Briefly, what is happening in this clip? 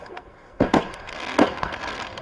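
Fireworks bursting in the sky.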